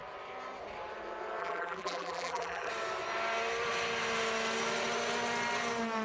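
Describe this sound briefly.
Citroën DS3 R5 rally car's 1.6-litre turbocharged four-cylinder engine running hard as the car approaches at stage speed, growing louder.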